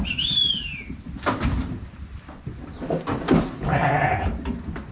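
Lambs bleating. One high bleat rises and falls about half a second in, and a rougher bleat comes around four seconds in, with a few sharp knocks between them.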